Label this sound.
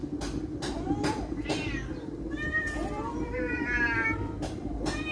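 cat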